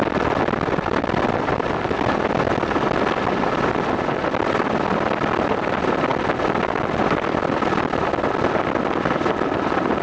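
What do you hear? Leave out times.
Steady helicopter noise from the filming helicopter: a dense, unbroken rush of rotor and engine sound with a faint steady whine above it.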